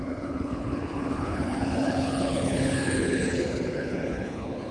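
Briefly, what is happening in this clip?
Fire appliance sirens on a slow wail, rising and falling steadily, with the engine of a fire truck swelling and fading as it drives past.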